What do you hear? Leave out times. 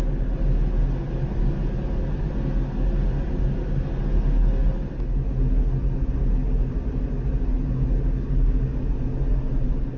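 Steady low rumbling hum.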